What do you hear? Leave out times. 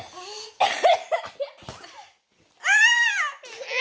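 A woman laughing and coughing in short bursts.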